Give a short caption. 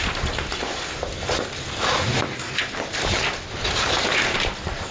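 Many sheets of paper fixed to a wall rustling and flapping in a blown air current, rising and falling in gusts with an occasional sharp snap of a sheet.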